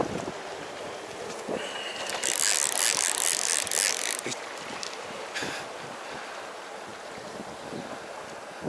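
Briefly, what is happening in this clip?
Spinning reel being cranked to retrieve line.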